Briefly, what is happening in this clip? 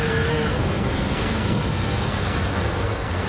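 A micro sprint car's motorcycle engine, recorded on board, running flat out at high revs. The note holds nearly steady with a few brief dips in pitch, over a rough rush of wind and dirt noise.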